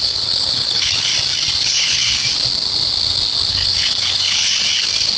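Night chorus of crickets and other insects chirring steadily, swelling and fading in waves every second or so.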